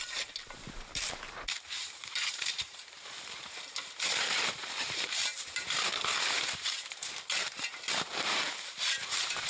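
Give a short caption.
Plastic snow shovel digging into and throwing snow, a busy run of crunching scrapes and sharp knocks.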